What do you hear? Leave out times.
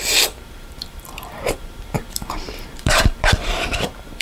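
Close-miked eating of ice cream: spoon taps and scrapes.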